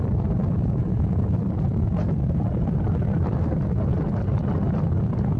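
Steady low rumble of military aircraft on an airfield, a C-17 jet transport on the runway and a Royal Navy helicopter lifting off, mixed with wind buffeting the microphone.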